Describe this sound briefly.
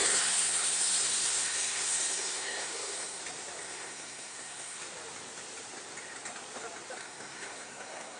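BR Standard 7MT 'Britannia' class 4-6-2 steam locomotive 70000 running light engine, passing close by with a loud steam hiss.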